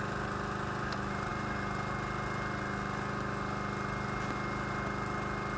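Fire engine's motor running steadily, an even engine drone with no change in speed.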